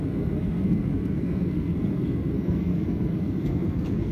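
Steady low roar of a jet airliner in flight, heard from inside the passenger cabin.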